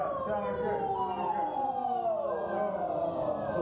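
Singers' voices sliding down in pitch together in a vocal siren exercise, coached to keep the tone forward 'in the mask' all the way down.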